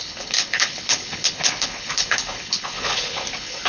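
Firewood crackling in a clay cooking stove: sharp, irregular pops, several a second, thinning out briefly about three seconds in.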